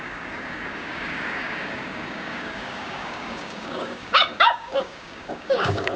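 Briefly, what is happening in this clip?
Bernese mountain dog puppies play-fighting feistily.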